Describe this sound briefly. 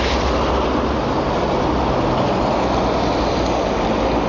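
Steady city street traffic: cars and a minibus driving past, with the hum of engines and tyre noise on the road.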